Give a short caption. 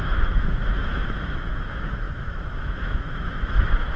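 Airflow of paragliding flight rushing and buffeting over a GoPro Hero 3 camera on the pilot's harness.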